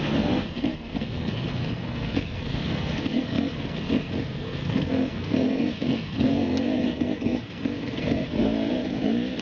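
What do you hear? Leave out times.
Enduro dirt bike engine heard close up, running continuously with the revs rising and falling as the throttle opens and closes through the gears on a dirt trail, with a couple of brief dips where the throttle is shut.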